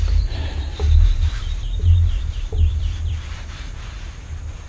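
A songbird sings a falling series of clear whistled notes. The notes come quick at first, then slower and slurred downward, over a low rumble on the microphone.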